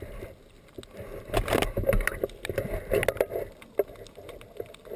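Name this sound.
swimming splashes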